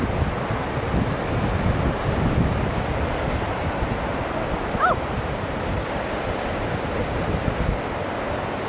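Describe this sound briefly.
Lake Michigan waves breaking on the shore in a steady wash, with wind on the microphone.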